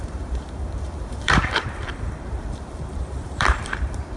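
Two peacock goats clashing horns in a rank-order fight: two sharp clacks about two seconds apart, the first the louder.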